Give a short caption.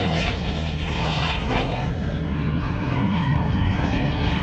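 Piston engines of vintage propeller aircraft flying past.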